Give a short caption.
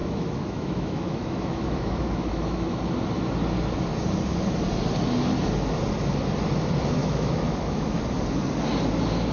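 Steady traffic and engine rumble from vehicles on a wet road.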